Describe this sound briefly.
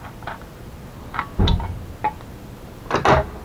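Tin snips cutting thin brass sheet: a string of short, separate snips and clicks, about nine in all.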